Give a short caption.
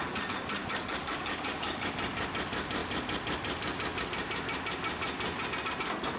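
Cat diesel engine and hydraulics of a 320-ton demolition excavator running under load as it swings and raises its boom, with a hiss over the engine note.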